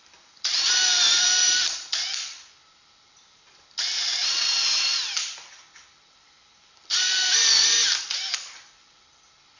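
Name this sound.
drill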